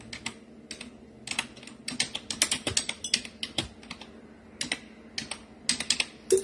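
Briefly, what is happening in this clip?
Keys being typed on a keyboard in quick, irregular clicks.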